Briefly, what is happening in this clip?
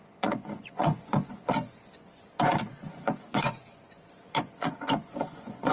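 Open-end steel spanner clicking and clinking on a hex nut as it is lifted off and re-set stroke by stroke, tightening a bolt into a steel plate.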